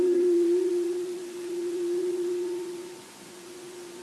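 Heart-chakra crystal singing bowl of frosted quartz ringing out with one pure, steady tone that swells once and dies away over about three seconds. A hummed voice stops in the first half-second.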